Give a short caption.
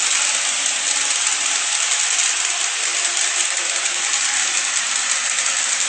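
Model of a Seibu 30000 series train running along the layout track.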